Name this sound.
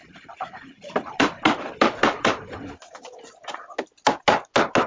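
hammer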